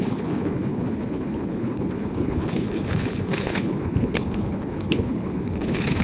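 Plastic wafer packet crinkling in scattered bursts as wafers are pulled out of it, the crinkling busiest about two and a half seconds in and again near the end.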